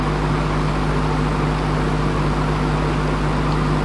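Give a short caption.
Steady machinery hum of a parked passenger train's onboard equipment heard inside the coach: a constant low drone with a broad hiss over it, unchanging throughout.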